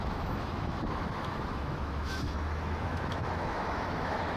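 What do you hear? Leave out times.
Wind rushing over a bicycle-mounted camera's microphone while riding, with motor traffic passing.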